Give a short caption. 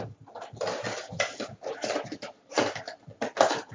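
Card packaging being handled and opened: irregular bursts of crinkling and tearing from pack wrappers and cardboard boxes.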